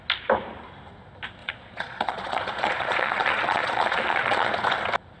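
Snooker cue tip striking the cue ball, then two sharp ball-on-ball clicks about half a second in and lighter knocks of balls off the cushions. Audience applause follows for about three seconds and cuts off abruptly near the end.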